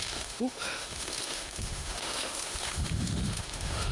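Footsteps pushing through dense dry bracken and bramble: scattered crackling and rustling of dry stems. A brief voice sound about half a second in is the loudest moment.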